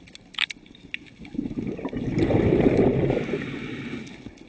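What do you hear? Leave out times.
Scuba diver breathing through a regulator underwater.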